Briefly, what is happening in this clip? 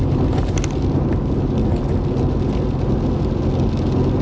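Car driving on a wet road, with a steady low engine and tyre rumble. Scattered light ticks of raindrops are heard over it.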